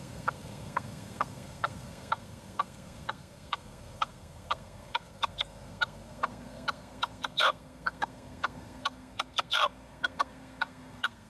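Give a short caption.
Caged male red-legged partridge decoy calling.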